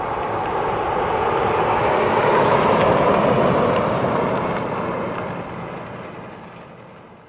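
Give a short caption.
1970 Ford F-250 pickup driving past.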